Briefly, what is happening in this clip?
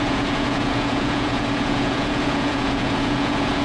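A steady mechanical hum with a constant low tone and an even hiss, unchanging throughout.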